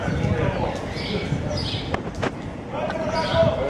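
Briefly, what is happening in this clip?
Football players calling and shouting to one another across an open pitch during a practice game.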